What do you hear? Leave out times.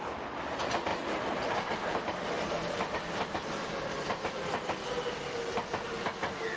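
Tokyo Metro 6000 series electric train running past.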